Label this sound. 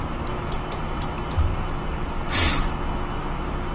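computer mouse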